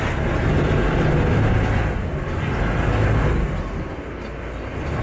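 Canal commuter boat's engine running underway, a steady low rumble with rushing wind and water noise, dipping a little about four seconds in.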